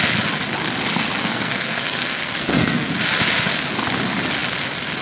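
Fireworks crackling overhead: a dense crackle from many small exploding stars, with one dull boom about two and a half seconds in.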